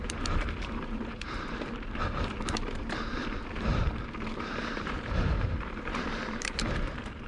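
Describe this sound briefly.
Mountain bike ridden up a trail climb, heard from a helmet chin-mounted camera: a steady rumble of tyres and riding noise with scattered sharp clicks and rattles from the bike, and a few dull thumps from bumps or buffeting on the microphone.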